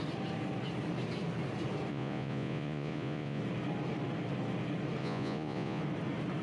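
Steady roar of a gas wok burner and kitchen exhaust at a stir-fry station, with a ladle clinking and scraping in the wok a few times as fried rice is stirred.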